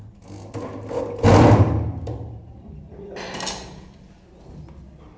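Clicks and knocks of a metal door lock and its handle being handled and fitted against a wooden door, with a loud knock about one and a half seconds in and a smaller one about three and a half seconds in.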